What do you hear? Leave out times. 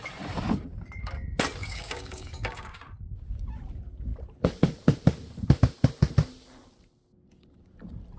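Glass bottles and jars breaking and clattering, in several bursts of rapid sharp impacts with short quieter gaps between.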